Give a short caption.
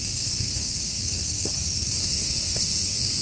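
Steady, high-pitched drone of a summer forest insect chorus, with a few faint clicks.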